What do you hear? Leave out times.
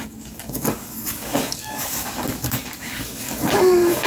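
Cloth rustling and soft knocks close to the microphone.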